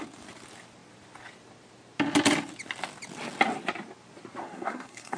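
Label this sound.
mesh bag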